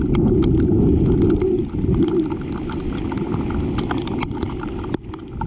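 Heavy rain and wind on the microphone: a dense low rumble, with many sharp ticks of raindrops striking the camera. The rumble eases about one and a half seconds in.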